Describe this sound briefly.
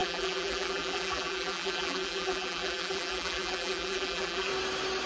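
Sunbeam stand mixer running steadily, its beaters turning through chocolate cake batter in a stainless steel bowl.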